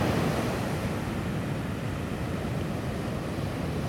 竹安里, Toucheng Township, Yilan County - Sound of the waves
Sound of the waves, On the beach
Zoom H2n MS+XY